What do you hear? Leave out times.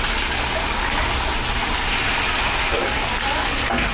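Shin Ramyun noodles simmering in broth in an aluminium pot, a steady hiss and bubble.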